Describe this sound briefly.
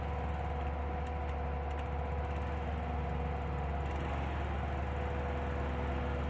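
Small gasoline engine of a portable water pump running at a steady speed.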